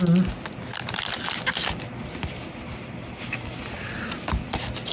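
Trading cards being handled: a cluster of sharp clicks and snaps about a second in, soft rustling, and a few more clicks near the end. A brief hummed voice sound at the very start.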